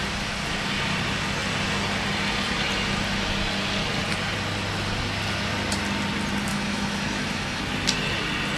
Kaiser-Wilhelm-Platz, Berlin, Deutschland - park
small roadside park in Berlin, drizzling rain
"h2 handyrecorder"
Berlin, Germany, 9 January 2013